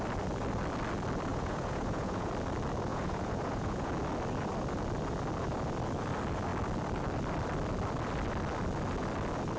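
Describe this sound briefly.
Cessna 172's piston engine and propeller in cruise flight, heard inside the cabin as a loud, steady drone mixed with rushing airflow.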